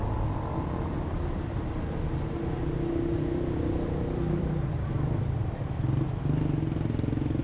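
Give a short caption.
City street traffic heard from a moving car: steady engine and road rumble with vehicles and motorcycles around, and brief car-horn toots in the latter part.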